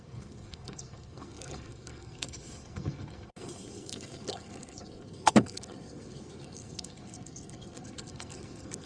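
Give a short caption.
Knocks and thumps on a wooden rowboat's hull and planks as a net is handled, about eight scattered through.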